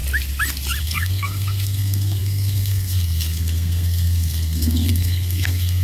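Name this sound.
puppy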